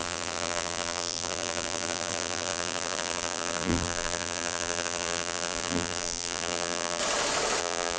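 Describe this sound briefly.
A 5cc two-cylinder double-acting oscillating (wobbler) steam engine running steadily at speed, a fast even mechanical chatter, over a strong steady hiss. A few short low knocks are scattered through it.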